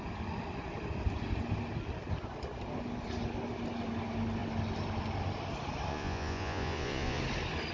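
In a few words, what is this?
bus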